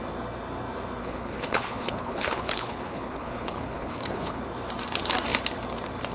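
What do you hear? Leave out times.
Close-up chewing of a burger and fries, heard as three bouts of crisp crackling clicks.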